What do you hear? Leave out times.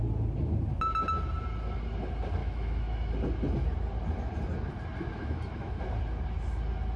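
Hankyu electric train running, with a steady deep rumble and a motor whine that rises in pitch again and again as the train gathers speed.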